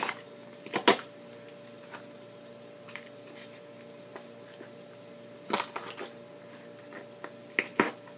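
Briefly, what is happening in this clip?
Raw chicken being pulled apart by hand on a wooden cutting board: scattered sharp clicks and knocks of joints and meat against the board.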